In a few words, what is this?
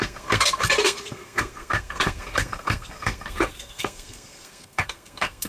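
knocks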